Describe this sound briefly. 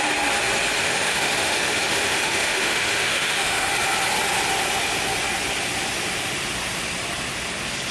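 Can of expanding spray foam insulation being discharged through an ATV tire's valve stem: a few short spurts.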